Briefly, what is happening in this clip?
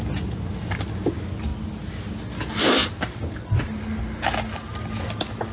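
Trading cards being handled and set down on a tabletop mat: faint slides and light taps.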